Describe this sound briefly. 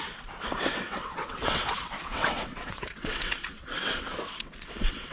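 A hunting dog panting in quick, uneven breaths close to the microphone.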